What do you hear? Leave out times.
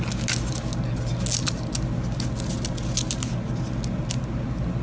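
Rustling and scattered light clicks from small objects and a braided cord being handled on a fabric blanket, over a faint steady low hum.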